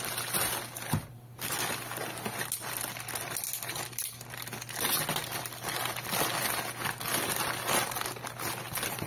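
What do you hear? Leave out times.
Plastic postal mailer bag crinkling and tearing as it is handled and slit open with a utility knife.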